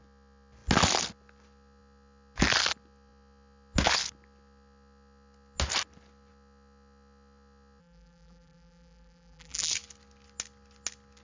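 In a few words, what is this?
sound effects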